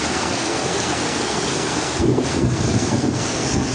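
Heavy tropical downpour in a thunderstorm, the rain hissing steadily, with a low rumble swelling about two seconds in.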